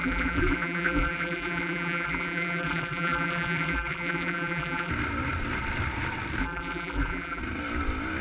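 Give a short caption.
ČZ two-stroke motocross motorcycle engine heard from the bike itself while racing, its revs rising and falling over and over with throttle and gear changes.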